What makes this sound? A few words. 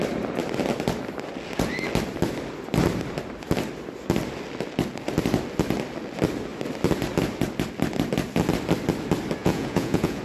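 fireworks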